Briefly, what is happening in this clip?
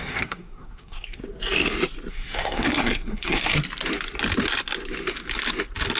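Plastic food packaging crinkling and crackling as it is handled and torn open by hand, in short irregular bursts.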